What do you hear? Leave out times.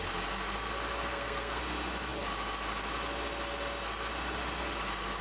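Case skip loader's diesel engine running steadily, with a steady whine on top, while its hydraulics are cycled to move the rear box scraper.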